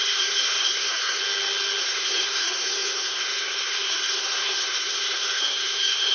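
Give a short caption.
Handheld rotary multitool (Dremel-type) running with a steady whine, its small bit carving fine detail into the corners of a wooden panel.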